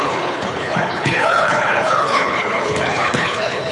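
Shouted calls from the players and bench echoing in a large indoor football hall, with a few sharp thuds of the ball being kicked on artificial turf.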